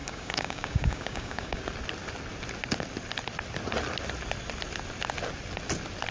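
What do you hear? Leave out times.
Rain falling steadily, with many separate drops striking close by in an irregular patter of sharp ticks.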